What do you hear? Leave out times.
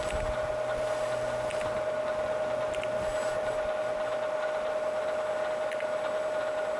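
Bridgeport Series I EZ Trak DX CNC knee mill running with its spindle on: a steady high whine over a low hum, with a few faint clicks.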